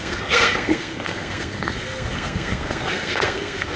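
Footsteps on a cobblestone street with people talking nearby. A sharp knock about three and a half seconds in is the loudest sound.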